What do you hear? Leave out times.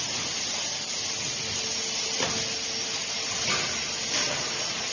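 Injection molding machine with a side-entry take-out robot arm running: a steady, noisy machine drone with a low hum and occasional short knocks.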